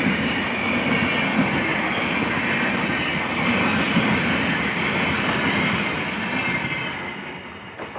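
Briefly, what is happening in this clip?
LHB passenger coaches passing at speed.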